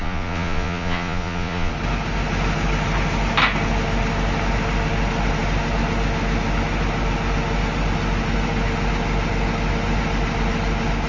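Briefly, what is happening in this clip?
Kubota DC105X combine harvester's diesel engine running steadily under load while its unloading auger pours rice grain into a truck bed.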